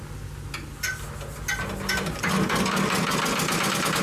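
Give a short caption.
Lister single-cylinder diesel engines on Benford cement mixers, cold-started. A quieter steady hum with a few clicks comes first.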